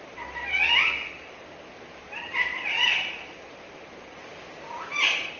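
A pet green parrot gives three calls, each about a second long and wavering in pitch, spaced roughly two seconds apart.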